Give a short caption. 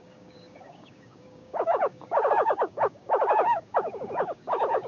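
Lesser prairie chickens calling.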